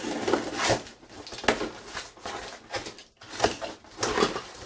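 Items and their packaging being handled and unpacked: irregular rustling with several sharp knocks of small hard parts.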